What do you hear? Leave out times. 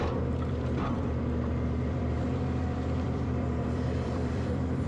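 Excavator's diesel engine running steadily under working load, with a hydraulic whine that wavers at times as the boom and bucket move. A few sharp knocks are heard over it.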